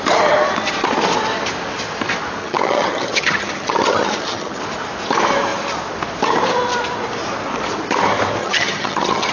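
Tennis ball struck by rackets and bouncing on a hard court during a doubles rally: sharp pops about once a second, with near quiet between them.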